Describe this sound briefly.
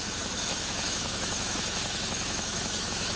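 Boeing CH-47 Chinook with its twin Lycoming T55 turboshaft engines running and its tandem rotors turning. The rotor beat is steady, with a thin high turbine whine over it.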